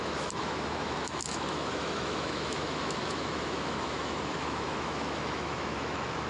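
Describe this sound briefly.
Steady rush of fast-flowing river water over a rocky riffle.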